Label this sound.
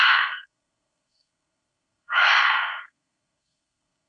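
breathing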